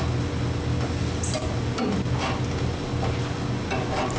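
Metal spatula clicking and scraping against a gas grill's upper rack as tomato slices are flipped, a few light, irregular clicks over a steady low hum.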